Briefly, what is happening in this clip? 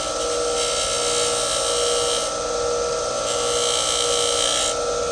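Baldor 3600 RPM bench buffer running with a steady motor hum and whine.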